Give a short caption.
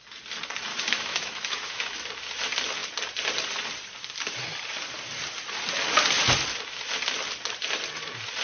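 Black plastic bin bags rustling and crinkling as someone lying among them shifts about, with a few sharper crackles along the way.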